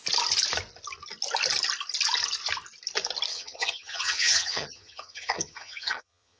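Water splashing and dripping in irregular bursts as freshly washed wild chard leaves are handled and set to drain. The sound starts under half a second in and cuts off abruptly about a second before the end.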